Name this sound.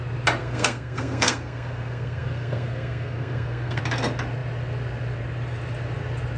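kitchen utensils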